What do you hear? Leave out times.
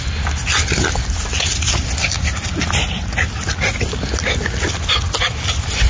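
Dog panting while playing on grass, with scattered short sharp sounds throughout.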